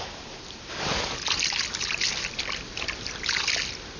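Water sloshing and trickling with many small irregular splashes, starting about a second in, as a landed carp is let back into the lake.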